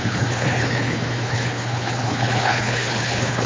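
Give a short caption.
Mini Cooper slot cars (Ninco and Scalextric) running round a multi-lane track, their small electric motors whining past.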